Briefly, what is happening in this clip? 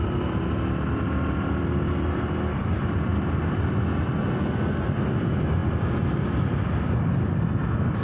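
Small commuter motorcycle engine running steadily under way, mixed with steady wind and road noise.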